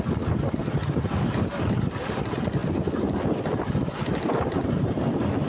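Wind buffeting the microphone: a loud, steady rumble with no clear pauses.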